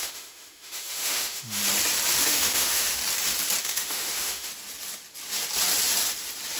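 Thin protective wrapping being pulled off a ceiling light fitting, rustling and crinkling in uneven surges.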